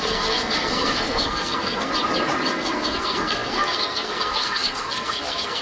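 Outdoor ambience of birds chirping and insects buzzing, with a steady, evenly repeating high-pitched ticking running through it.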